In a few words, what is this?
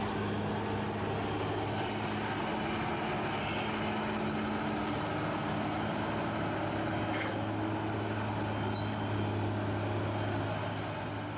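excavator engine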